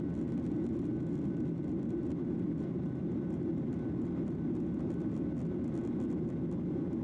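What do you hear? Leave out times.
Cabin noise of a Boeing 737-800 airliner: its CFM56-7B jet engines and the rush of air heard from inside, a loud, steady low drone with a faint whine above it.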